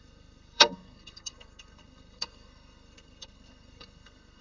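Raindrops dripping onto the nest box: one loud sharp knock about a second in, then scattered fainter ticks at irregular spacing.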